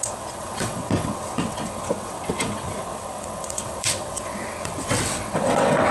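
Plastic K'nex pieces clicking as they are snapped together by hand: a handful of small separate clicks, the sharpest about four seconds in, then a short louder clatter of plastic parts near the end as the model is picked up and turned.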